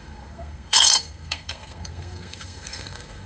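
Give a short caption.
Metal tools and gearbox parts clinking over a low steady hum.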